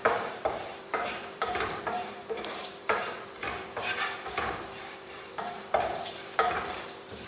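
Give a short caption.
Wooden spatula scraping and tapping against a nonstick frying pan, stirring grated coconut, shallots and spices as they dry-roast without oil.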